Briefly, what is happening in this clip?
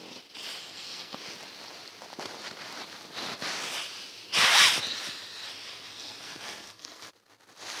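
Fabric rustle.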